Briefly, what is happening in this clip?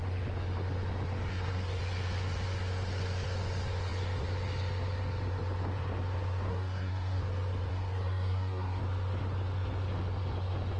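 Engine of a narrow wooden river longboat running steadily at speed, a constant low drone, with the hiss of water rushing past the hull.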